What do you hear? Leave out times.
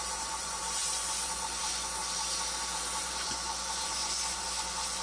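Abrasive paper hissing steadily against a wooden pen blank spinning on a wood lathe, over the lathe motor's steady hum.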